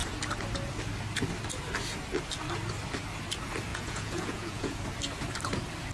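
Chewing and wet mouth clicks from eating close to the microphone: irregular small clicks and smacks, several a second.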